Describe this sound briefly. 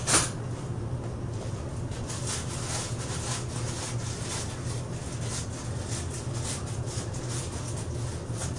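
Plastic cake-mix bag being handled and worked open off to the side: scattered faint crinkles and clicks.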